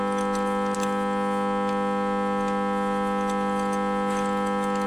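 A steady hum of several pitches, with a few light clicks and taps as the compression gauge is handled at the engine's cylinder head.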